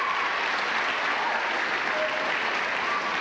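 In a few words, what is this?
applause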